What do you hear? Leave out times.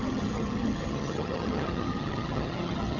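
Volvo L90H wheel loader's diesel engine running steadily as the machine pushes snow with a plow blade.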